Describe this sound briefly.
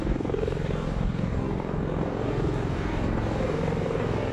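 Two Bell Boeing MV-22B Osprey tiltrotors flying in helicopter mode: the deep, fast beat of their big proprotors over the turboshaft engines' drone, loud and steady, with the tone wavering slightly as they fly.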